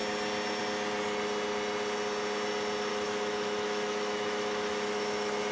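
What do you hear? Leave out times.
Light single-engine propeller aircraft's engine and propeller running steadily in flight, heard from the cockpit.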